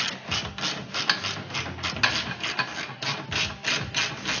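Wrench tightening a bolt on a metal rack bracket: a quick, even series of raspy metal strokes, about four a second.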